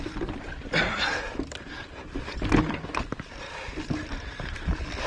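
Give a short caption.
Mountain bike riding down a dry dirt singletrack: tyres rolling and crunching over dirt and stones, with irregular knocks and rattles from the bike as it goes over bumps.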